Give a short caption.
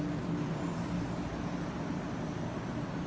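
A 500 series Shinkansen (the Hello Kitty train) pulling into a platform.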